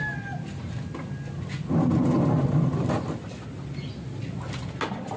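Woven bamboo drying racks being carried and stacked: a loud rustling, scraping burst about two seconds in and two sharp knocks near the end. A bird calls faintly at the start.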